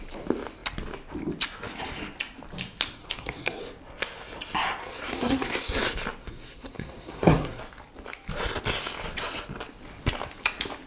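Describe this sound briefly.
Close-up eating sounds: chewing and lip-smacking as chicken legs and rice are eaten by hand.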